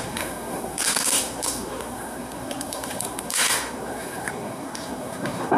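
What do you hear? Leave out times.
Handling a Kraft Macaroni & Cheese microwavable cup: scattered crinkles and sharp clicks as its peel-off plastic lid is pulled back and the paper cheese pouch inside is handled.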